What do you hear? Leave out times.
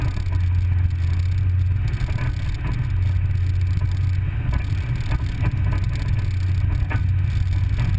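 Vehicle driving slowly along a gravel track: a steady low engine drone with scattered small knocks and rattles.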